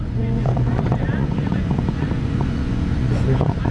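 Suzuki GSX-R sportbike's inline-four engine idling with a steady low rumble, heard from a camera mounted on the bike.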